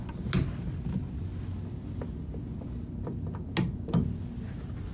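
Sliding balcony door and its handle clacking: one loud sharp clack about half a second in, then two softer knocks close together near the end, over a steady low hum.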